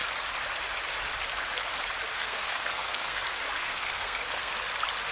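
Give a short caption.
Steady dense hiss of running water.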